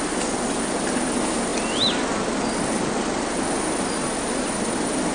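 An insect trills steadily at a very high pitch, breaking off briefly near the middle, while a bird gives a short rising whistled note twice, once at the start and again about two seconds in. Under both runs a steady, even rushing background.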